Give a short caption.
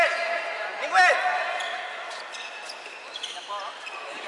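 Athletic shoes squeaking in short, arching chirps on a wooden gym floor, with a few sharp knocks, amid voices echoing in a large hall.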